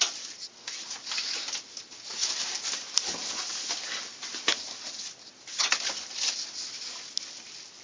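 Plastic wrap and foam packing rustling and crinkling as it is handled and pulled away from a metal part in a cardboard box, with many small crackles. A brief low hum sounds near the end.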